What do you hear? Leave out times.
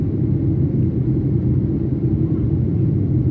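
Steady low rumble of a jet airliner in flight, heard from inside the cabin: engine and airflow noise with no change in pitch or loudness.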